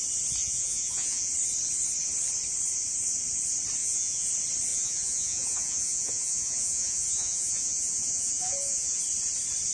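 Insect chorus: a steady, dense, high-pitched drone. A brief two-note call, stepping down in pitch, sounds about eight seconds in.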